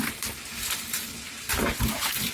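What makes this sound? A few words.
wood fire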